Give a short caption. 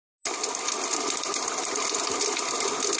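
Underwater crackle of a coral reef.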